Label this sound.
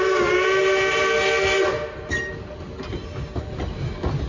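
steam whistle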